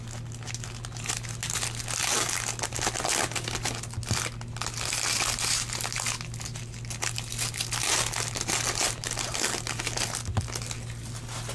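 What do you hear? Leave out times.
Plastic trading-card pack wrapper crinkling as it is opened, and the cards inside being handled and stacked, in irregular bursts of rustling and light clicks. A steady low hum runs underneath.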